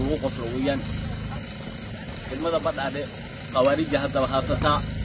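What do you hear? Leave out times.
A man talking in Somali in phrases with short pauses, over a steady low rumble.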